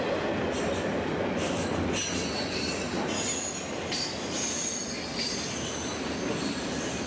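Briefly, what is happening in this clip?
Double-stack intermodal freight train rolling past.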